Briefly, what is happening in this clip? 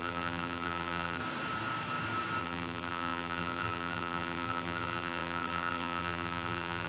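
Electric-motor-driven condenser water pumps running: a loud, steady machine hum with a high whine held throughout.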